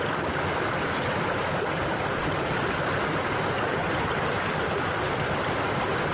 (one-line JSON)
{"title": "Trehörningsjö, vattenströmmar - water streams", "date": "2010-07-18 18:50:00", "description": "Water streaming in the rapids Husån, at the location where it was a water power plant around 80 years ago (at the location there exists a lot of material from this old time but the old building is not there anymore, just the metal industrial objects and some old burned house material. Recording was made during the soundwalk on World Listening Day, 18th july 2010.", "latitude": "63.69", "longitude": "18.85", "altitude": "160", "timezone": "Europe/Stockholm"}